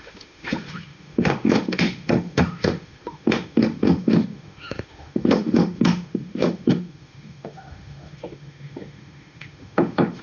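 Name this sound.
water splashing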